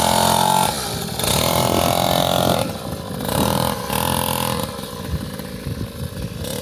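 Mini trail bike's small engine revving in about three bursts of throttle as it is ridden off, growing fainter toward the end as the bike pulls away.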